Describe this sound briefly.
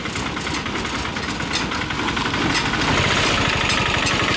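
Mahindra Alfa Plus three-wheeler autorickshaw's engine running as it drives through ploughed mud, its pitch rising and falling with the throttle.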